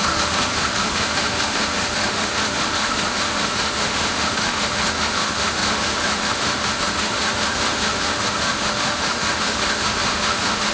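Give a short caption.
SsangYong Korando Sports four-cylinder diesel engine idling with a rapid, steady, repeated knocking noise, which the owner calls a 쾅쾅쾅 bang. The owner asks whether it comes from the timing chain or the external belt auto-tensioner.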